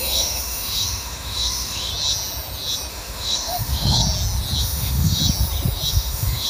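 An insect chirping in a steady rhythm, about two high chirps a second, with birds calling near the end. A low rumble rises briefly in the middle.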